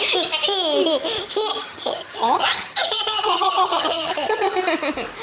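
Toddler girl laughing hard: high-pitched giggling in two long bouts, with a short catch of breath about one and a half seconds in.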